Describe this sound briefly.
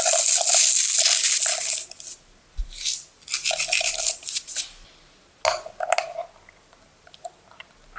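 Salt being added to grated tomato in a glass bowl, heard as gritty crunching in a few spells.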